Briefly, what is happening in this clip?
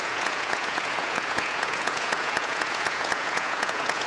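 Audience applauding.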